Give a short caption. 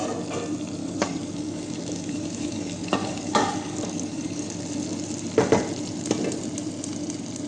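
Chopped tomatoes and onions sizzling in oil in a nonstick frying pan while a wooden spoon stirs them. Frequent light scrapes and taps of the spoon against the pan sound over the steady sizzle.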